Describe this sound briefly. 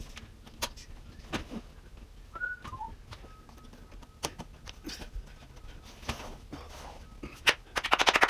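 Scattered light taps and clicks of plastic corner bead being handled and pressed onto a drywall arch.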